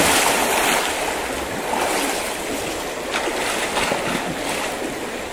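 Swimmers splashing in a river pool, loudest at the start, then easing into a steady wash of moving water.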